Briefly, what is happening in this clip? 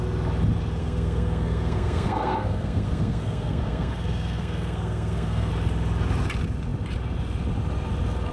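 Engines of a small double-drum asphalt roller and a dump truck running steadily as the roller drives over the fresh asphalt.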